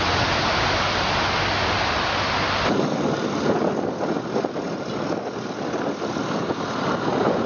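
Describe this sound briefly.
Narrow-gauge diesel trains of the Zillertal Railway running on the line: engine and wheels on the rails.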